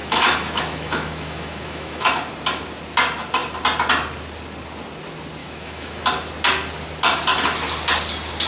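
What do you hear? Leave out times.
Metal clicks and clinks from a 3/8 inch flare nut wrench being worked and repositioned on a brake hose fitting, tightening the hose to the hard line.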